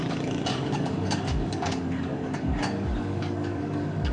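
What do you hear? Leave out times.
Vehicle engine running steadily.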